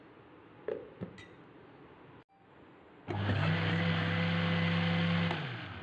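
Electric countertop blender with a glass jar blending thick chickpea paste for hummus. The motor starts abruptly a little over two and a half seconds in, runs with a steady hum for about two seconds, then winds down. A couple of light knocks come before it starts.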